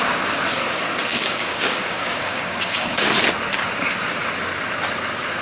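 Steady running noise of tour coaches close by, a hum and hiss with a faint high whine over it, broken about three seconds in by a sharp double knock.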